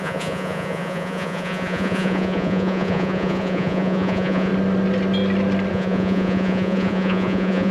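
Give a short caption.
JCB Fastrac 3220 tractor engine running steadily under load while pulling a harrow across ploughed ground.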